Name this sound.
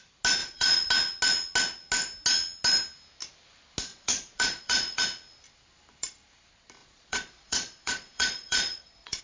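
hammer on anvil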